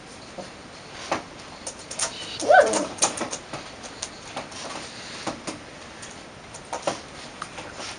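A Belgian Malinois puppy gives a short vocal sound that drops in pitch about two and a half seconds in, amid scattered light taps and scratches as it paws at a mirror.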